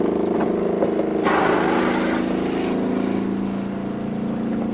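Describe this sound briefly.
ShurFlo RV fresh water pump running steadily and not shutting off, because air in the lines keeps the pressure switch from reaching cut-off.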